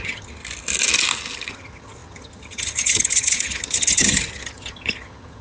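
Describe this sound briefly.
Utility knife blade slicing through a bar of soap scored into a grid of small cubes, the cubes shearing off in bursts of scraping strokes with short pauses between.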